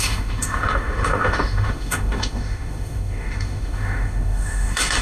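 Raw mango sharbat poured from a glass jug over ice cubes in a glass tumbler: small clinks and splashing, then one sharp glassy knock about four and a half seconds in.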